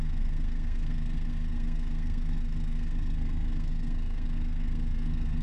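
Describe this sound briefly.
Engine of a Scania OmniLink CL94UA bus running steadily at an even pitch.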